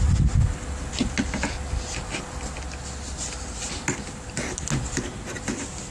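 Hand work on a car door's trim and clips: a few sharp clicks and light taps, the loudest about a second in and about five seconds in, after a brief low rumble at the start.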